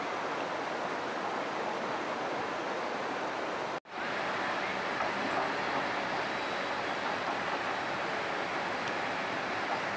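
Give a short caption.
Floodwater of a swollen mountain river rushing over rocks.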